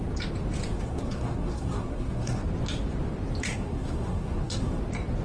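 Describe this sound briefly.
A person chewing food with the mouth closed, close to the microphone.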